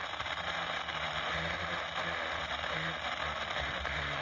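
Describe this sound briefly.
HPI WR8 Flux 1/8-scale brushless electric RC rally car driving, heard from on board: a motor and gear whine that rises and falls over and over with the throttle, over a steady rush of tyre and road noise.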